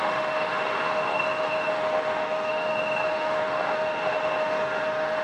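General Electric CF34 turbofans of an Embraer E-Jet airliner taxiing at low thrust. The jet whine is steady: two held tones, one middling and one high, over a broad hiss.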